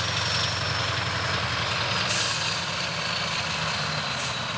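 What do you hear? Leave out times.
Scania V8 diesel trucks driving past one after another, their engines pulling steadily.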